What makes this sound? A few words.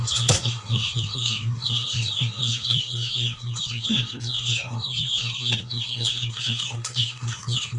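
chick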